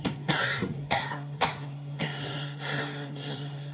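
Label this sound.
vomiting person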